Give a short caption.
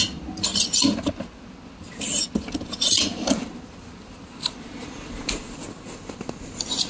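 Steel ball-bearing drawer slide being run in and out by hand several times. Each stroke is a short metallic rattling rush that ends in a sharp click as the slide reaches its stop.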